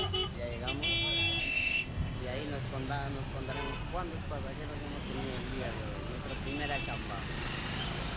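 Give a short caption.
Busy street traffic heard through a minibus's open window.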